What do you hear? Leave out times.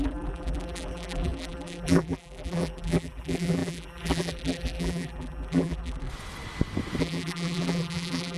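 Wind buffeting the microphone of a camera riding on a moving bicycle, with the rumble and knocks of the ride over the road surface and passing street traffic.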